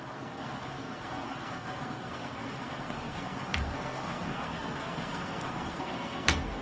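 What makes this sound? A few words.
hum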